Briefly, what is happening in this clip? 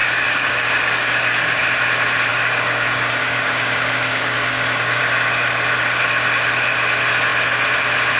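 Bench-top combination belt and disc sander starting up and running steadily with a motor hum, while a small wooden blank is pressed against it and sanded.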